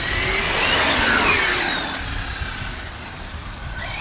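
Electric brushless RC car driving at speed. Its motor whine rises in pitch, is loudest about one and a half seconds in, then falls away, and a new rising whine starts near the end.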